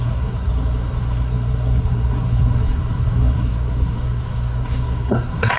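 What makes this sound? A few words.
nail tools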